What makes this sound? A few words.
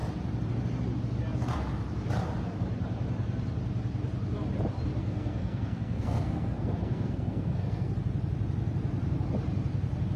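engine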